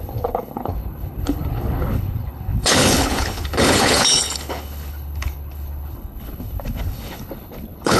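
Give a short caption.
A series of drops onto tiled paving, about six in all: liquid-filled balloons bursting and splashing, and glass smashing.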